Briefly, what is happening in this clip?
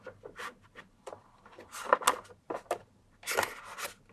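Small magnetic metal balls clicking and snapping together as strips of them are pressed into place, in sharp irregular clicks.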